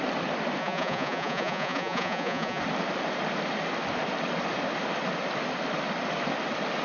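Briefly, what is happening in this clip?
Cimarron River rushing over its rocky bed in fast white-water rapids.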